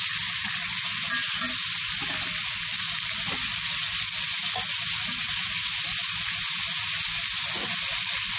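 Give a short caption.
Thin marinated pork cutlets sizzling steadily in hot olive oil in a ridged grill pan.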